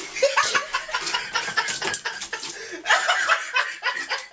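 A person laughing in short, choppy bursts, with a louder fit about three seconds in.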